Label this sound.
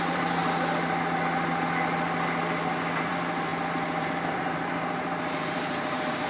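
spray gun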